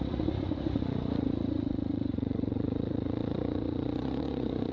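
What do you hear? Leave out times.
Polaris Predator 500 sport quad's single-cylinder four-stroke engine under way.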